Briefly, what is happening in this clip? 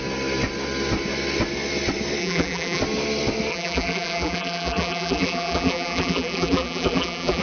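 Stationary oil engine with a heavy flywheel running with a steady, even knocking beat while it belt-drives a wheat grinding mill.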